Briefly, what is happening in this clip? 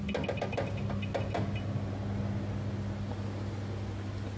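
Several sharp wooden clicks and knocks from the pipe organ's console fittings.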